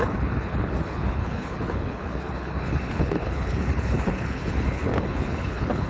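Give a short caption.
Wind rushing over the microphone with the steady rumble of a vehicle moving along a highway.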